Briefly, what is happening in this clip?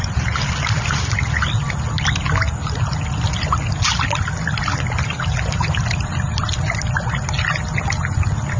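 Scattered small splashes and plops on a pond surface, typical of tilapia feeding at the surface.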